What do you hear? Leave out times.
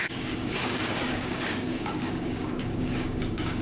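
Plastic and paper packaging rustling and crinkling while things are unwrapped, with scattered clinks and knocks of dishes and kitchenware.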